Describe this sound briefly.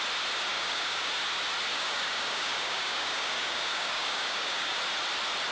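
Cessna T210 in flight, heard through wind buffeting an outside-mounted microphone: a steady, loud rush of airflow over the engine and propeller noise.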